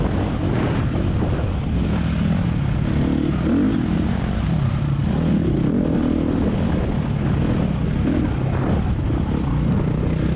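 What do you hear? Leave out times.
Four-stroke single-cylinder dirt bike engine under way on a trail, its revs rising and falling constantly as the rider works the throttle through the bends.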